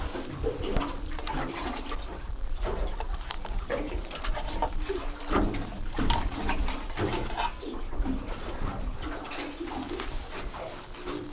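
Water slapping and sloshing against the aluminium hull of a boat at rest, with irregular short knocks.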